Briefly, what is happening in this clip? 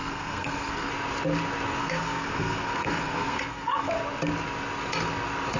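A spatula stirring chicken intestines in a pot, knocking and scraping against the pot at irregular moments, over a steady hum with a faint constant high tone.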